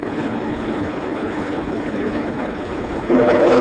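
Steady rushing noise at the rocket launch pad. About three seconds in, a loud horn starts, sounding several steady tones at once, a pre-launch warning signal.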